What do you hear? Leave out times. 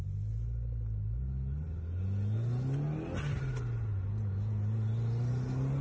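Subaru WRX's turbocharged flat-four engine, heard from inside the cabin, accelerating through two gears: the pitch climbs and drops sharply at each upshift.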